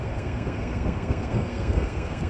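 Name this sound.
footsteps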